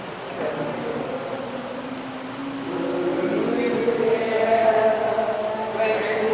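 Slow hymn singing, voices holding long, slightly wavering notes that swell in the middle of the passage.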